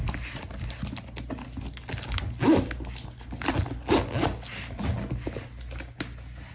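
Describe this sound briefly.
A zippered hard-shell nail-kit case being handled and unzipped.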